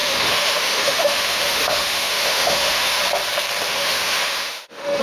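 Pork spare ribs sizzling in a hot pot while a spatula stirs them, with small scrapes and taps against the pot. The sizzle cuts off suddenly a little after four and a half seconds in.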